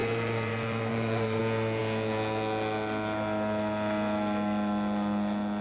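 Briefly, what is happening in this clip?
Engine and propeller of a radio-controlled Pitts Special biplane model droning steadily in flight overhead.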